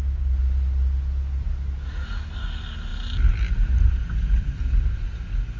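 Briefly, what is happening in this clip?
Low rumble inside the cabin of a 2013 Subaru Outback driving over sand.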